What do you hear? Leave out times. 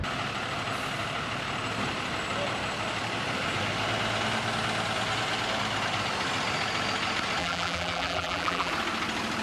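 Ambulance siren.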